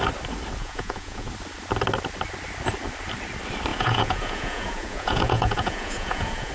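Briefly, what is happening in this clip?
Wind rushing over the camera's microphone during a paraglider flight, with a few sharp knocks.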